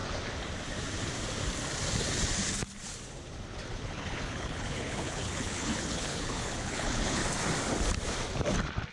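Rushing water and wind on a camera carried down a water slide, with a rider sliding through the stream of water in the flume. Near the end the rider splashes into the pool, and the sound turns muffled.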